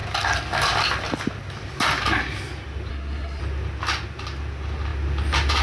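Plastic toy tractor handled and rolled across a cement floor: its plastic wheels and body rattle, scrape and knock in short irregular clatters. The sharpest knock comes a little over one and a half seconds in.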